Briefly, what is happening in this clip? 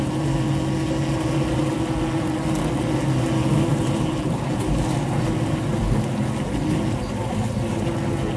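Honey bee colony humming, heard close up from a microphone inside the hive.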